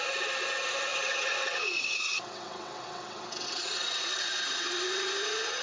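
Benchtop band saw cutting through the end of a laminated wooden hammer handle: a steady rasping saw noise over the motor's hum. The hum sags in pitch as the blade bites into the wood and rises again, and the sound is quieter for about a second midway.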